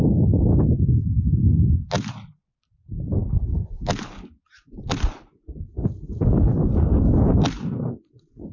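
Four sharp gunshots from a boar hunt, spaced one to two and a half seconds apart, heard over a low rumbling noise that cuts in and out.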